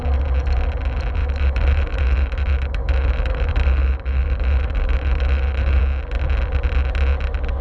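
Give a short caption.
Wind buffeting the microphone of a handlebar-mounted action camera on a moving road bike, a steady low rumble together with tyre noise on asphalt.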